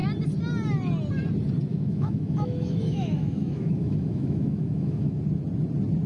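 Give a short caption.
Steady, loud roar of an airliner's engines and airflow heard inside the passenger cabin during the climb after takeoff.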